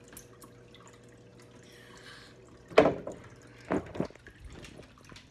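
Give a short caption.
Water dripping and trickling steadily, with a low steady hum.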